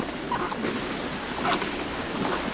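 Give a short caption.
Leaves and twigs rustling and scraping as an elephant pushes through dense jungle undergrowth, in an irregular run of brushing sounds.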